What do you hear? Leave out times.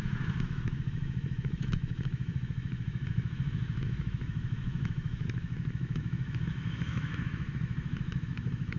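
Mutt Akita motorcycle's single-cylinder engine running steadily at low revs, with many sharp crackling clicks from the camera's recording.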